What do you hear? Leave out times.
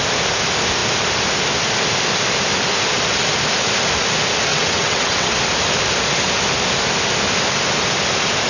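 Radau Waterfall pouring over ice-hung rock: a steady, unbroken rush of falling water.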